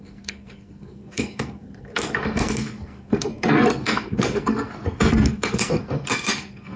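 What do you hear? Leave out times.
Hands working on a Dual 701 turntable's chassis and tonearm: irregular clicks, taps and knocks of small plastic and metal parts.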